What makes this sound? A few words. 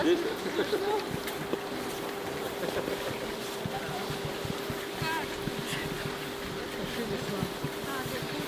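voices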